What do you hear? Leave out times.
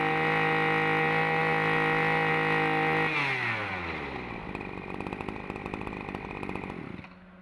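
Small two-stroke engine of a Maruyama 20cc brush cutter held at full throttle.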